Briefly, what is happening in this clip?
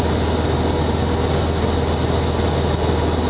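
Robin DR400-180's four-cylinder Lycoming engine and propeller droning steadily, heard from inside the cockpit in cruise.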